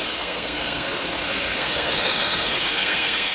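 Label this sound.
steam wand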